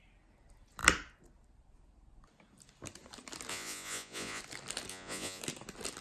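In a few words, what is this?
plastic bag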